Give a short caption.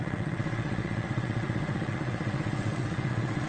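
Valtra tractor's diesel engine running steadily, heard loudly through the open cab door.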